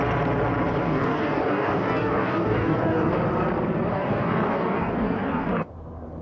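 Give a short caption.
Sikorsky S-64 Skycrane (Erickson Air-Crane) helicopter flying low overhead: loud, steady twin-turbine and rotor sound with a high whine falling slightly in pitch.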